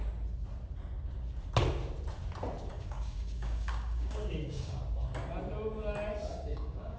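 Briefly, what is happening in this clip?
Table tennis ball clicking off paddles and the table in a rally.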